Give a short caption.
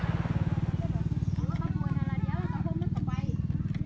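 Small motorcycle engine idling steadily, with a fast, even low pulse.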